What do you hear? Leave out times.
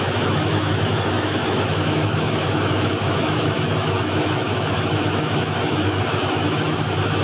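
A fishing trawler's engine and deck machinery run steadily as a loud, even drone, mixed with sea water rushing and splashing over the trawl net on the stern ramp.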